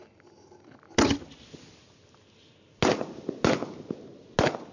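Quadruple-break firework artillery shell: a sharp launch bang from the mortar tube about a second in, then its breaks bursting one after another in the air. Three loud reports come between about three and four and a half seconds in.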